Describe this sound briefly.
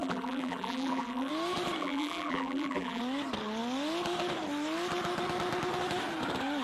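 Subaru WRX STI with a swapped-in turbocharged Toyota 2JZ straight-six, drifting with tyres squealing.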